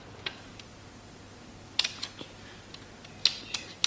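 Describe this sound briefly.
Irregular sharp clicks and light taps of small hard parts being handled on an opened laptop around its RAM slot.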